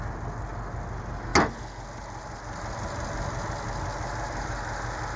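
2017 Subaru WRX STI's 2.5-litre turbocharged flat-four engine idling steadily, with one sharp click about one and a half seconds in.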